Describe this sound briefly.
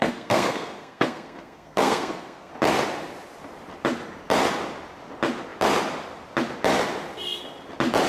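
Diamond Fireworks Scarlet Witch 60-shot barrage cake firing.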